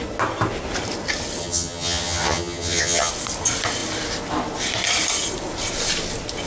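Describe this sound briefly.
Steel spoon stirring sugar into thick hung curd in a stainless steel bowl, with irregular scrapes and clinks of the spoon against the bowl.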